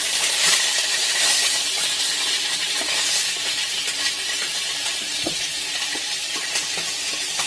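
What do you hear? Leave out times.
Food sizzling as it fries in a pan, stirred with a utensil that clicks and scrapes against the pan.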